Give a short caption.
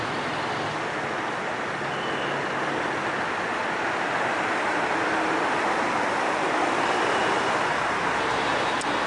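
Steady outdoor city background noise.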